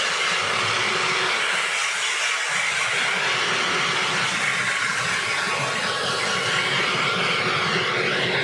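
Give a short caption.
Handheld hair dryer running steadily, blowing air onto damp hair to dry it.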